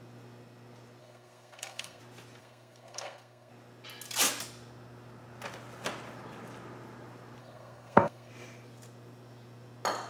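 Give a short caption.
Masking paper rustling and crinkling as it is spread and folded over a jeep's front end, with irregular sharp crackles and clicks from handling the paper and tape.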